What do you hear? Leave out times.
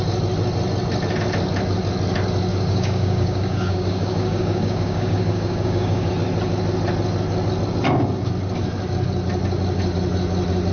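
Pickup truck engine idling steadily as it slowly pulls the travel trailer, heard from the truck bed just behind the cab.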